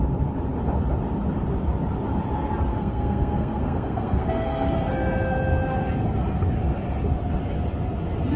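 Kawasaki C151 metro train heard from inside the car as it brakes into a station: the traction motor whine falls slowly in pitch over running rumble from the wheels and rails.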